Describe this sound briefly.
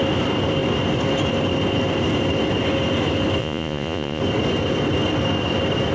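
A railway locomotive running steadily: a constant rumble with a steady high whine over it, unchanging throughout, with no exhaust beats or wheel rhythm.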